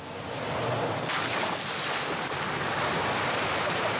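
A loud, steady rushing noise that builds over the first second, with a low engine hum running beneath it.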